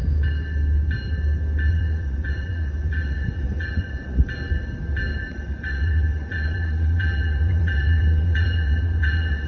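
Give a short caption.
Long Island Rail Road diesel push-pull train with bilevel cars pulling into a station.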